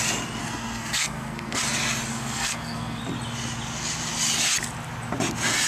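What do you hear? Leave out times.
Putty knife spreading filler over a fiberglass canoe hull: half a dozen short scraping strokes, irregularly spaced, over a faint steady hum.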